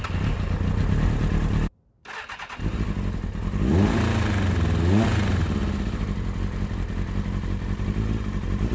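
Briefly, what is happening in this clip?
2000 Kawasaki ZX-6R inline-four engine running on its first start after an oil and filter change: idling, with several short throttle blips that rise and fall in pitch.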